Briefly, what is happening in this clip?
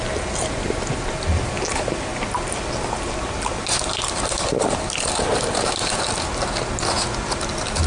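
Close-miked eating of a double quarter-pounder cheeseburger and crunchy fries: chewing and crunching, with several short crackly bursts of the paper wrapper being handled.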